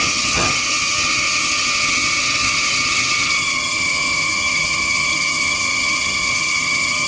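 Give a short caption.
LG dishwasher running with a loud, steady high-pitched whine over a hiss.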